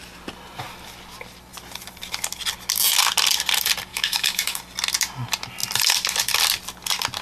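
A 2021 Topps MLS trading-card pack wrapper being crinkled and torn open, in crackling bursts that start about two and a half seconds in and peak around the middle and again near the end.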